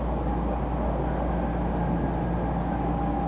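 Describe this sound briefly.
Odakyu Line commuter train running at speed, heard from inside the passenger car: a steady rumble of wheels on rail.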